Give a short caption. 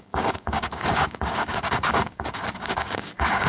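A pen scratching across paper in a rapid run of short, irregular writing strokes, preceded by a single light click.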